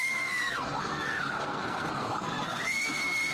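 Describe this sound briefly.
Riders screaming on the Hurler, a wooden roller coaster, over a steady rush of wind and the rumble and rattle of the train on the track. The screams come again and again, high and held.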